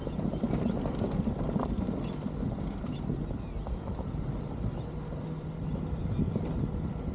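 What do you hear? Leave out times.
Off-road vehicle driving, with wind buffeting the microphone.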